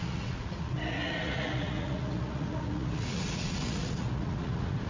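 A woman's audible breathing: a long, soft breath starting about a second in, then a shorter, hissier breath around three seconds in.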